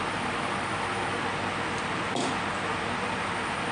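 One sharp click from the telescoping pole of a selfie-stick tripod as its sections are twisted and pulled by hand, over a steady background hiss.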